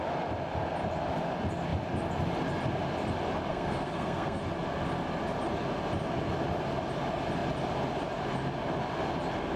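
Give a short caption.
Steady running noise heard inside a Class C10 electric train at speed: an even rumble and hiss of the wheels on the rails, with no pauses or changes in level.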